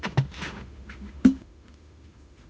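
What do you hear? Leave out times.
A large plastic jug fish trap being handled and tipped, its thin plastic knocking and scraping in a run of sharp strokes.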